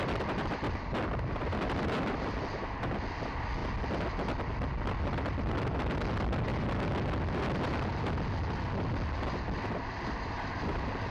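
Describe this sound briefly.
Truck-mounted drill rig running steadily at full working noise, its engine and drilling machinery very loud without a break.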